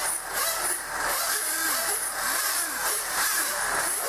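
Several nitro RC race cars' small glow-fuel engines running at high revs on the track, their pitch rising and falling in many overlapping sweeps as the cars accelerate, brake and pass.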